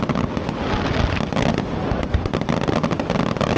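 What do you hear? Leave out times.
Fireworks display.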